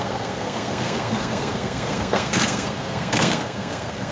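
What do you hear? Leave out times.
Metal wire shopping cart rolling over a concrete floor.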